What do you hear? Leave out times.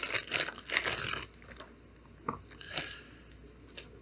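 Knife packaging being handled.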